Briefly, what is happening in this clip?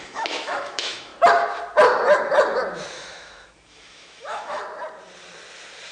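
Dogs barking and whining: a run of sharp barks.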